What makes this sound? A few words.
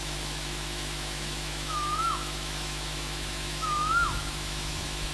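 bird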